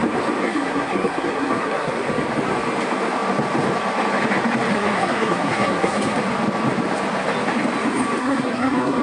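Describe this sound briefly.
KRL electric commuter train running at speed, heard from inside the carriage: a steady rumble of wheels on rail with a steady high hum running through it.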